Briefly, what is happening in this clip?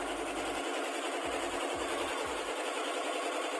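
A machine running steadily with a fast, even rattle.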